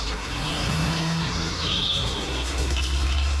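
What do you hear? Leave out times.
A motor engine running steadily.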